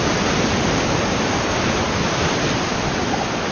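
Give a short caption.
Whitewater rapids rushing steadily around an inflatable raft: a constant, dense noise of churning river water.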